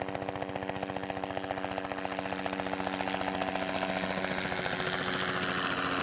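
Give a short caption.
Helicopter approaching and passing low overhead, its rapid rotor chop and engine getting steadily louder, with a rising rush of noise as it comes close.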